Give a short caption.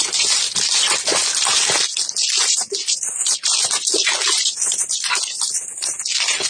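Close-miked eating sounds: irregular crunching and wet mouth clicks as food is chewed from a spoon, with the crinkle of a plastic snack wrapper being peeled open.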